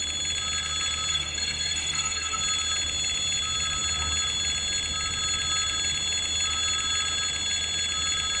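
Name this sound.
crossing bell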